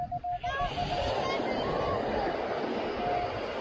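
Minelab Equinox 800 metal detector beeping rapidly on one mid pitch for about the first second, with one more short beep near the end. Underneath, a steady hiss of beach sand being scooped and sifted through a sand scoop.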